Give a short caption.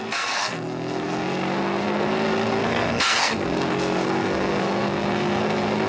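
Ariel Atom's engine heard onboard under hard driving: the revs climb and drop repeatedly as it pulls through the gears, with brief dips at the shifts.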